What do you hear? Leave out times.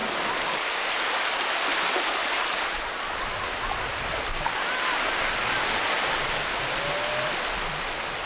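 Small ocean waves breaking and whitewash rushing through shallow water at the shoreline, a steady surf wash.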